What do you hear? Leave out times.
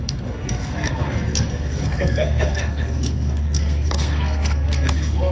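Indistinct background voices over a steady low hum, with scattered light clicks and snaps from playing cards being squeezed, bent and turned over at a baccarat table.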